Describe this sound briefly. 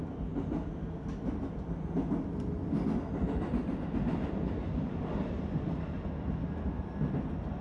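Keisei 3000-series electric train heard from inside the cab as it gathers speed. The motor whine rises in pitch over a rumble of wheels on rail that grows steadily louder, with sharp clicks as the wheels pass over rail joints.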